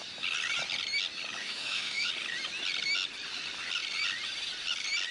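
A colony of terns flushed into the air, giving many overlapping high calls: the alarm of disturbed nesting birds.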